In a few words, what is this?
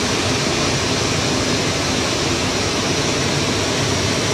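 tram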